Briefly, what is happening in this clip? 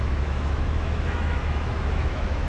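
Car driving along a busy city street, heard from a camera on its hood: a steady low rumble of the car and road with traffic noise around it.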